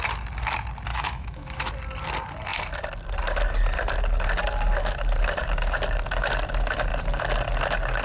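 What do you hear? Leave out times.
Small homemade toy robot car driven by a cell-phone vibration motor, buzzing and rattling as it moves across concrete.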